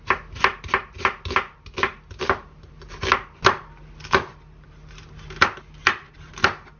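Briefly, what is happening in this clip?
Chef's knife chopping an onion and green chili on a wooden cutting board.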